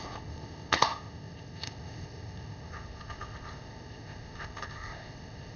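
Measuring spoon scooping and scraping in a small tin of baking soda: a light click about a second in, then faint scratching as the spoonful is scraped level.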